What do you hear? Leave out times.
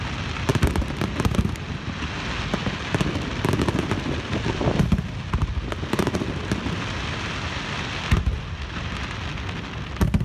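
Aerial fireworks shells bursting in a long run of frequent, irregular bangs, over a steady crackling hiss.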